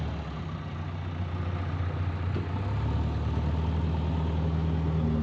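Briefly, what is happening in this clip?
JCB 3DX backhoe loader's diesel engine working under load as the loader scoops earth and raises its bucket, its note stepping up and down repeatedly.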